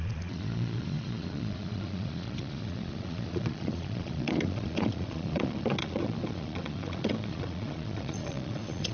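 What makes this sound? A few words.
plastic parts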